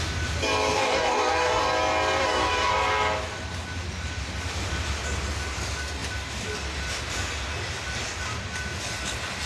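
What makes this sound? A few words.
train horn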